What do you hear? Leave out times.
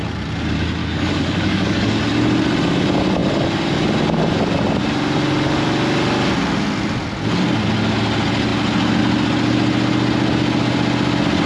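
Ford 59AB flathead V8 with straight pipes running under way, heard from inside the cab.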